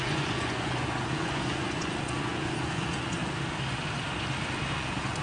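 Horses cantering on sand arena footing, with soft hoofbeats over a steady low rumble.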